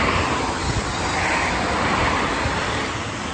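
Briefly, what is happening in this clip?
Pressure-washer jet rinsing foam off a car, a steady hiss of spraying water that waxes and wanes slightly as the jet moves.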